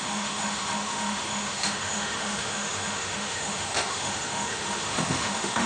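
A steady mechanical hum and hiss, broken by five short, sharp clicks spread through the second half.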